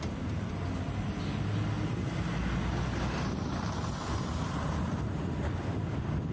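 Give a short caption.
Diesel bus engines running close by, a steady low rumble.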